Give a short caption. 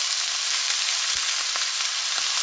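Beef steaks sizzling in a hot frying pan: a steady hiss with scattered small pops and crackles as the meat sears.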